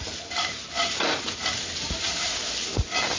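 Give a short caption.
Fried chicken 65 pieces sizzling in a frying pan on a gas burner while a wooden spatula stirs and tosses them. Several sharp knocks of the spatula and pan.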